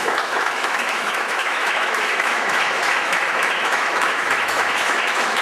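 Audience applauding, a steady clapping that continues throughout.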